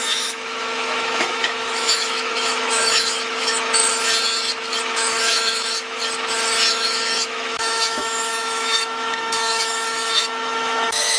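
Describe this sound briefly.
An electric power tool working pine: its motor runs at a steady pitch while the wood gives off a rough, hissing noise that breaks off briefly several times.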